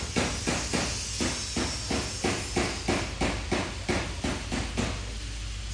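Rhythmic knocking strikes, about three a second, that stop about four and a half seconds in, followed by one more strike near the end.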